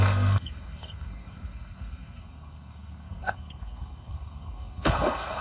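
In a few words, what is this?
wading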